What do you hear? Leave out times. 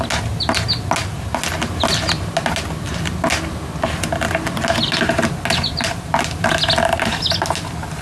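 Duckling and chick peeping in short groups of high calls, over many small clicks and taps on a clear plastic tub as the birds peck at it and the kitten inside paws at it.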